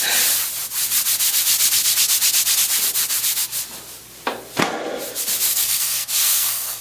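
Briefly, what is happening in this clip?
Hands rubbing briskly back and forth over a T-shirt on a person's back.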